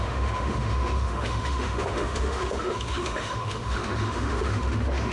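Tap running steadily into a sink, with a few faint clicks of water or handling.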